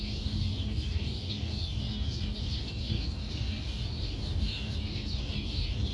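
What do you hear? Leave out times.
Many birds chattering at once, their high chirps running together into a steady, unbroken din.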